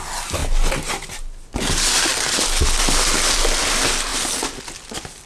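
Cardboard box flaps being pushed open with a few knocks, then plastic bubble wrap crinkling and rustling for about three seconds as hands dig a packed box out of it, fading near the end.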